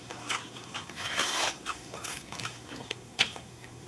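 A person chewing a mouthful of food close to the microphone: irregular small clicks and wet mouth sounds, with one sharper click a little past three seconds in.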